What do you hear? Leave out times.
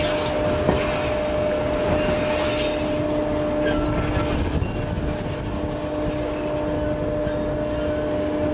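4-CEP slam-door train trundling slowly along the track, heard from an open window. A steady hum runs under the running noise, with irregular hissing rushes coming and going.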